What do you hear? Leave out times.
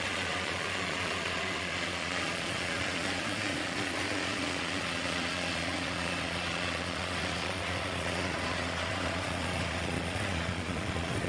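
Steady machine hum: a continuous low engine-like drone with a thin high whine above it.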